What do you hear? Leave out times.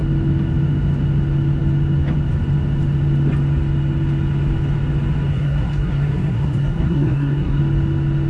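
Boeing 737-800 heard from inside the cabin during the landing roll-out, its CFM56 engines and tyres on the runway.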